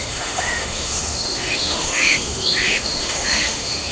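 Insects chirping in a steady, evenly pulsing trill, with several short bird chirps, most of them in the second half.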